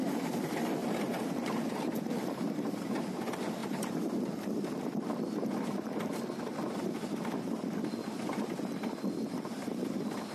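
Safari jeep driving along a dirt forest track: a steady rumble of engine and tyres, with wind buffeting the microphone.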